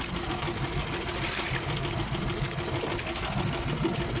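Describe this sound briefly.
Small outrigger boat's engine running steadily at low speed, under wind and sea noise.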